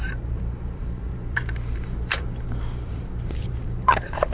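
Handling of a wireless microphone as it is opened up and switched on: a few sharp clicks, the loudest a little past two seconds in, with two more near the end, over a faint steady low hum.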